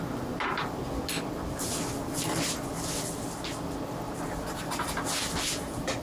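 A sharp click at the start, then a few light knocks and soft rubbing and scraping as a plastic watercolour palette is picked up and moved over the table.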